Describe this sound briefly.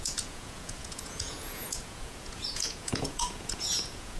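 Small screwdriver prying the metal crimp terminals out of a plastic 50 amp Anderson plug housing: irregular light clicks and short scrapes of metal on plastic.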